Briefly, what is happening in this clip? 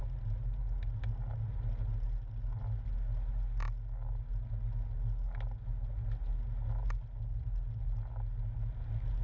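Porsche 997's flat-six engine running at a steady pace, heard from inside the cabin as a deep, constant drone mixed with tyre and road rumble on a wet road.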